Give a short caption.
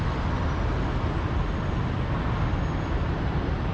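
City street traffic: cars driving through an intersection, a steady wash of engine and tyre noise.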